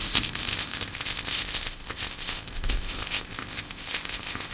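Clear protective plastic wrap crinkling and crackling as hands pull and tear it off a leather bag handle, a little louder about three seconds in.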